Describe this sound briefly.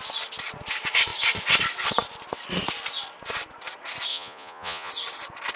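Kitchen knife sawing and scraping through a block of styrofoam: an irregular run of short, scratchy strokes.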